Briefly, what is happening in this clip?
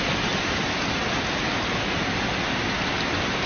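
Rain falling steadily on a wet surface: a continuous, even hiss of drops with no breaks.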